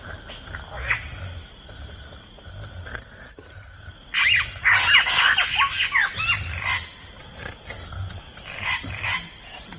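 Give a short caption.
People making wordless, animal-like vocal sounds.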